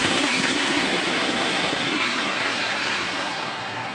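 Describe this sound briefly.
Twin Pratt & Whitney PT6A turboprops of a Beechcraft King Air 350ER (USAF MC-12W) running as the aircraft taxis: a steady turbine whine with propeller drone.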